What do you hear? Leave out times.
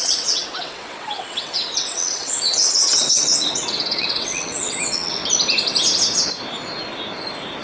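Small birds chirping and trilling again and again in short high bursts, over a steady background hiss, with a few faint knocks.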